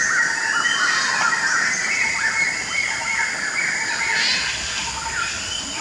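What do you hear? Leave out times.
Forest birds and insects.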